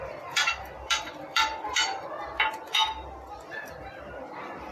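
A metal spoon clinking against a glass tabletop, six sharp taps in the first three seconds or so.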